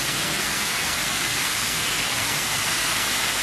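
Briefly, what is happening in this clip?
Archibald Fountain's water jets spraying and splashing into its basin: a steady rushing hiss.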